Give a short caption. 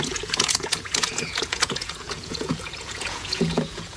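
Water splashing and sloshing while a wet plastic bag is rinsed and rubbed by hand in a basin.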